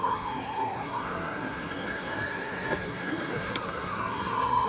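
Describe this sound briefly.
Emergency vehicle siren in a slow wail: each cycle rises quickly, holds briefly.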